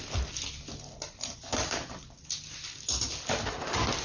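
Wrapped trading-card packs crinkling and rustling as they are pulled out of a cardboard hobby box, with scattered light taps and clicks.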